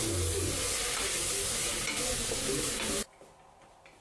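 Onion masala with mint and coriander leaves sizzling as it is sautéed in a stainless steel pressure cooker and stirred with a wooden spatula, with a few light knocks of the spatula against the pot. The sizzle cuts off suddenly about three seconds in.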